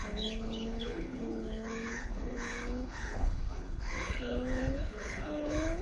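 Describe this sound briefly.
Crows cawing repeatedly, a run of short, harsh calls that rise and fall in pitch.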